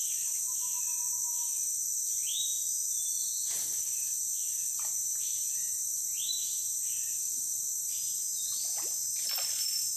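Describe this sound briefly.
Forest insect chorus, a steady high-pitched drone.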